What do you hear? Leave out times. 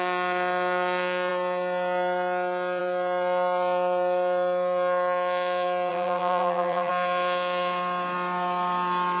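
A large ship's horn sounding one long, steady, loud blast as the ship is driven onto the beach for scrapping.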